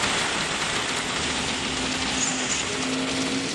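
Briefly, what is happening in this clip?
Yamaha R1 sportbike's inline-four engine heard onboard at highway speed under heavy wind rush on the microphone.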